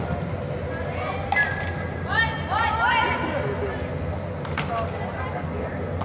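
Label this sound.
softball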